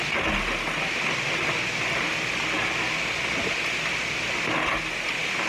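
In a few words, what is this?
dishes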